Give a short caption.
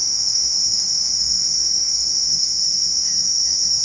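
Evening chorus of crickets: one steady, unbroken high-pitched trill.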